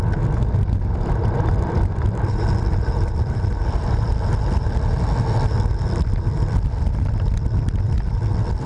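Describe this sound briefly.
Steady low rumble of wind buffeting the camera microphone, mixed with tyre and road noise from a bicycle riding along a rough tarmac lane.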